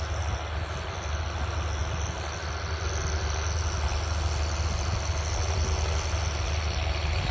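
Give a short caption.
Diesel engines of a row of John Deere tractors pulling cultivators through soil, a steady low drone that grows louder as they approach.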